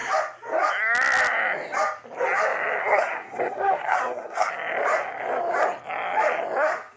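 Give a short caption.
Belgian malinois barking and whining almost without pause.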